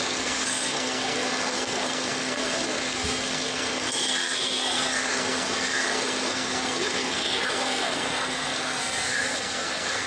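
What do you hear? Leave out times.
Busy street ambience: people talking around a gateway mixed with passing traffic.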